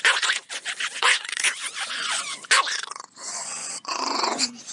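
A small long-haired dog vocalising in a quick run of short growling, howling sounds.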